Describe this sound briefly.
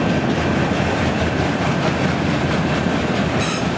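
CN freight train passing close by.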